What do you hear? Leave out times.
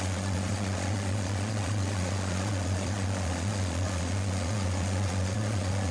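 Engine of a small passenger abra water taxi running steadily under way, a low even drone over the rush of water.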